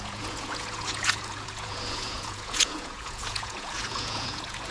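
Steady background of trickling water with a constant low hum, broken by a few sharp clicks as a gloved hand handles a neodymium fishing magnet.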